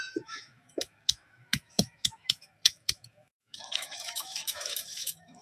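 A stone roller (nora) working tomatoes, onions and garlic into a wet paste on a stone grinding slab (shil). It starts with a run of sharp stone-on-stone clicks and taps, then after a brief pause gives way to rough scraping and wet crushing.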